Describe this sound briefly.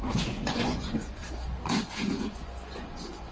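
A large ball of slime kneaded and squeezed by hand, giving faint sticky clicks and squelches.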